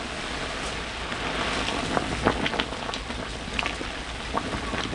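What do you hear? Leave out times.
Water at a rolling boil in a large pot, bubbling and hissing, while leafy greens are stirred and pushed down into it with chopsticks, with scattered clicks of the chopsticks and pot.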